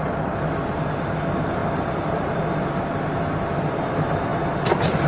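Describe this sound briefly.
Road and engine noise inside a car at highway speed.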